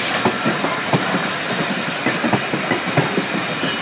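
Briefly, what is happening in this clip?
A steam train passing.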